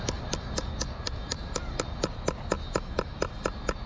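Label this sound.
hammer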